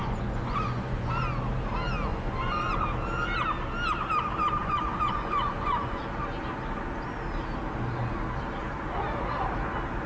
Soundscapes > Nature
Street. Morning. Birds. Cars. Ambient
Morning, Birds, Street, Cars, Ambient